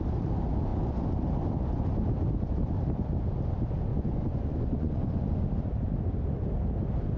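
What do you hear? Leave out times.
Wind buffeting the microphone over the road noise of a moving car: a loud, steady, low rumble.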